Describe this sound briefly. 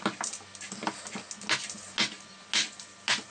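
Kitchen knife cutting through a block of kaşar cheese and tapping down onto a cutting board.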